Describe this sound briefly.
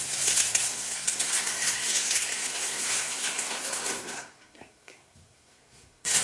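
Tinplate O-gauge model electric locomotive running on three-rail tinplate track, a loud metallic clattering rattle of wheels and motor.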